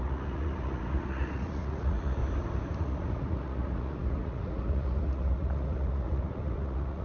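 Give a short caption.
Steady low rumble of distant vehicles.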